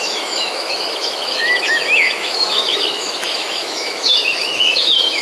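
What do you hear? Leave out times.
Several songbirds chirping and twittering in quick, overlapping calls, over a steady high-pitched insect drone.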